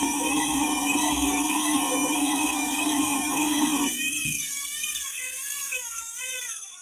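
Front-loading washing machine's drum motor whining at spin speed, the whine wavering up and down in pitch about once a second. About four seconds in, the lower hum drops away and the whine fades as the drum slows and the laundry starts to tumble.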